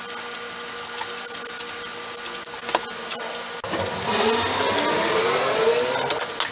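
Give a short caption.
Small plastic and metal parts of a Unimat 1 toy lathe kit being handled and fitted together by hand: scattered sharp clicks, clinks and rattles.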